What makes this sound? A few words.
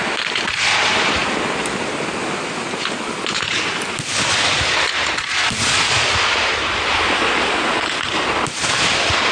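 fireworks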